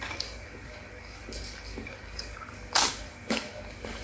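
Eating sounds: noodles being chewed, with a metal fork clicking against a plate. About three seconds in come two sharp clicks half a second apart, the first the loudest.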